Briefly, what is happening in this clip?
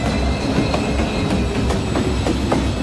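Two Union Pacific GP60 diesel locomotives, each with an EMD 16-cylinder two-stroke engine, running light past at low speed, with wheel flanges squealing in thin wavering high tones.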